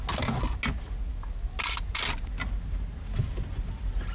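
Handling noise of a car stereo head unit being held and moved over the dashboard: a few sharp plastic clicks in the first second, then two brief rustling swishes about two seconds in, over a steady low rumble.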